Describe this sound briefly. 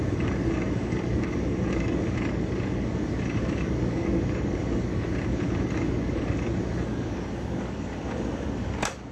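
Vintage wood-grain window air conditioner running on cool, slow to blow cold: a steady hum and rush of fan air.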